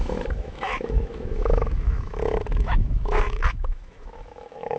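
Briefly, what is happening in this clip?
Southern elephant seal bulls sparring.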